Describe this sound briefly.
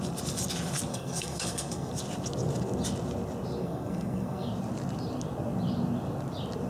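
Small clicks and rustling as wires are handled and a wire stripper is brought to them.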